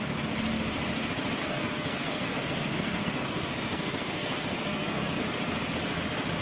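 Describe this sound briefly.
Homemade carpet spin-dryer made from a recycled plastic drum, its motor running and spinning the drum: a steady mechanical whirring hum.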